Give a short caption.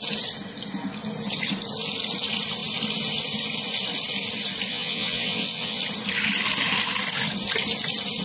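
Tap water running steadily into a sink, a continuous splashing hiss.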